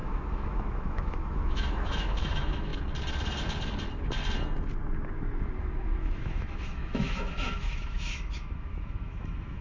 Bach Felippe de Roda Bridge, Barcelona
Barcelona, Spain